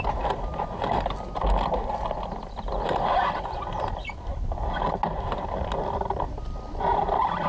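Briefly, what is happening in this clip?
Wind buffeting on a camera mounted on a Wills Wing U2 hang glider.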